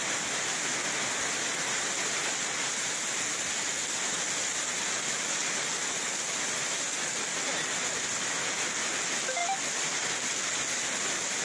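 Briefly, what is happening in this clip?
Heavy downpour of rain, a steady dense hiss of water falling on street and cars.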